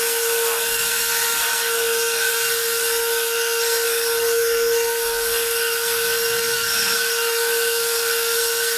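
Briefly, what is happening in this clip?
A vacuum cleaner motor, reused as a homemade blower, running with a steady high whine as it blows sawdust.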